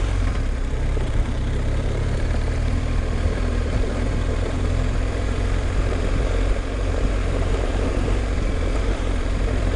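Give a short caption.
Motorcycle engine running steadily as the bike rides along, with a strong low rumble throughout.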